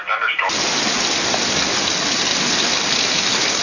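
Hail and heavy rain pelting down in a severe thunderstorm, a dense steady hiss. It starts abruptly under a second in and cuts off suddenly just before the end.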